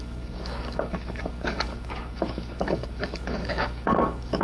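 A spoon scraping and clicking against a sieve as lobster tomalley is worked through it, with two louder clanks near the end, the first ringing briefly.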